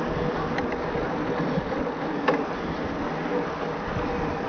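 Riding noise from a Bosch Performance Line e-mountain bike going at about 25 km/h, the motor's assist limit: a steady rush of wind and tyre noise with a steady hum underneath. Two sharp clicks come about a second in and again two and a half seconds in.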